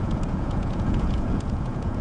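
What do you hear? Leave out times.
Steady road and engine noise inside a moving car on wet pavement. Scattered sharp ticks of raindrops hit the windshield and body throughout.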